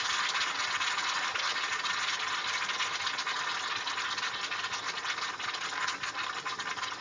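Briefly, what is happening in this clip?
A red-hot metal ball hissing and sizzling as it melts down through ice in a glass, boiling the meltwater into steam.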